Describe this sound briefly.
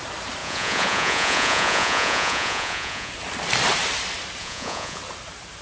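Surf washing up on a sandy beach.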